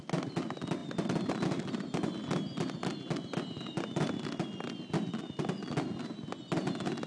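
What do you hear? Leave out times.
Fireworks.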